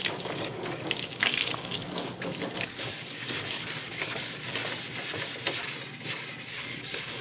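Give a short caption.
Water from a garden hose splashing and pattering onto a primed car hood.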